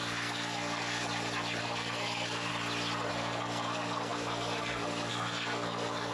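Plasma cutter torch cutting 16-gauge steel sheet on a CNC plasma table: a steady hiss of the arc and air, with a low steady hum underneath.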